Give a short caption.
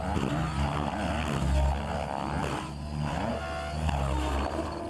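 Blade 700X electric RC helicopter's motor and rotor blades whining under hard load, the pitch swooping up and down again and again as it loops and passes, over a low rumble.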